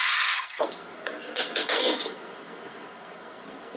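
Electric sewing machine running at a steady speed as it stitches a seam through quilt squares, then stopping a little under a second in. A few short clicks follow.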